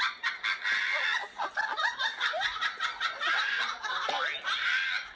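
Steady, continuous laughter: snickering and giggling that cuts off abruptly at the very end.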